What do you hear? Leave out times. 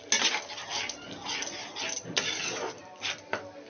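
Metal spatula scraping and clinking against a kadhai as a thick masala and yogurt mixture is stirred constantly so the yogurt does not split before it boils.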